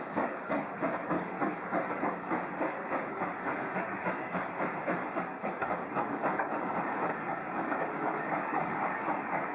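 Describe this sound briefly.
Steam locomotive working hard.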